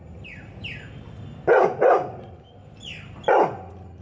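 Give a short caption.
Yellow Labrador retriever barking loudly at chirping birds.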